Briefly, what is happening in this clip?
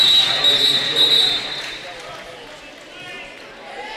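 Gymnasium sounds during a basketball game: crowd noise fading after a made basket, with ball bounces.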